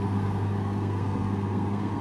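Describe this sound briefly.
CAT D6R XL bulldozer's diesel engine running steadily under load as the dozer pushes a blade-load of soil.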